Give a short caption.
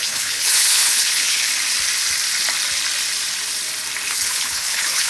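Marinated striped bass fillets sizzling in hot oil in a nonstick frying pan, a steady crackling hiss.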